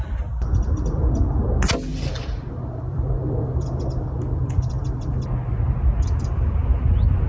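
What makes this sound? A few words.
air rifle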